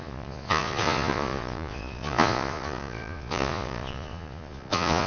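Badminton rally: a feather or nylon shuttlecock struck back and forth by rackets four times, roughly every second and a half. Each sharp hit rings on in the echo of a large hall.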